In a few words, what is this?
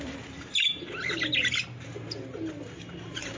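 budgerigar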